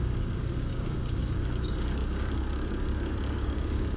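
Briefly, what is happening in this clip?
Motorcycle engine running at a steady cruising speed, a low even hum, with wind and road noise on the microphone of the moving bike.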